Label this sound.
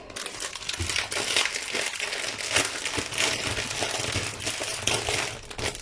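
plastic bag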